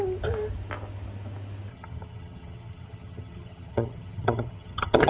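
A baby's drawn-out, wavering vocal sound trails off about half a second in, with one short call after it. Then only a steady low hum until a few light knocks and a flurry of sharp taps and clatter near the end.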